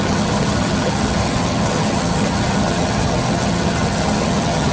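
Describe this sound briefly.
Steady, unchanging background noise with a faint high-pitched whine.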